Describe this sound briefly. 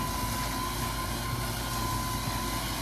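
Tractor-driven SaMASZ disc mower running, its spinning discs giving a steady whine over the tractor engine.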